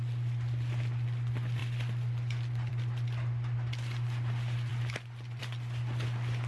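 Bubble-wrap packaging crinkling and crackling as it is cut open with a box cutter and pulled apart by hand, over a loud steady low hum.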